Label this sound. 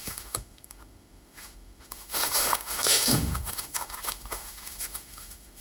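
slime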